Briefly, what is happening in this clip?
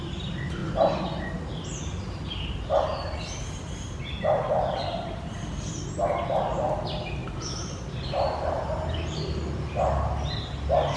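Birds chirping and calling.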